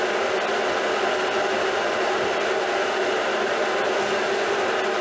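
Kitchen range hood's extractor fan running, a steady rush of air with a low hum.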